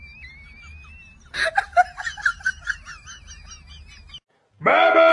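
High-pitched giggling laughter, preceded by a thin, wavering whistle-like tone. After a sudden cut about four and a half seconds in, a loud, sustained, pitched vocal cry.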